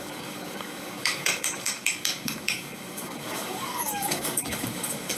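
A dog and a cat play-fighting: a quick run of about eight sharp clicks, some six a second, then a faint, short falling cry.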